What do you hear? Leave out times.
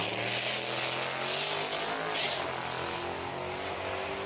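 Twin-turbo LS V8 in a Fox-body Mustang at full throttle on a drag-strip pass, heard from beside the track as the car launches and pulls away, its engine note shifting in pitch and fading slightly as it recedes.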